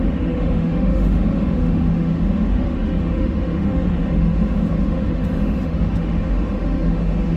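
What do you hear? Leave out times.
Steady low hum and rumble of machinery on a ferry's enclosed car deck.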